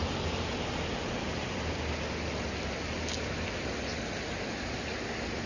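Shallow river running over rocks, a steady rushing of water, with one short faint click about three seconds in.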